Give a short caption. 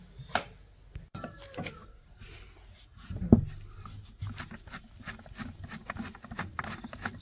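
Irregular scraping and rubbing of a metal blade against the old electric planer's dirty metal housing.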